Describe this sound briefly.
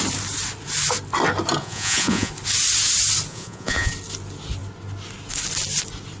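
Irregular kitchen handling noises: rubbing and scraping with a few sharp clicks as pots and utensils are moved about.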